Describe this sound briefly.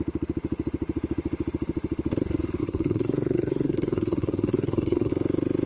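Kawasaki KLX250SF's single-cylinder four-stroke engine running at low, steady revs.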